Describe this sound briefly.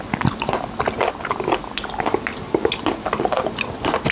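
Close-miked mouth sounds of someone chewing and biting wild raspberries, a dense, irregular run of small sharp clicks.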